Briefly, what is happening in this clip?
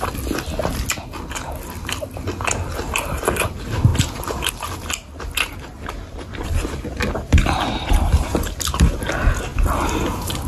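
Close-miked eating by hand: irregular biting and wet chewing of rice, curry and boiled greens.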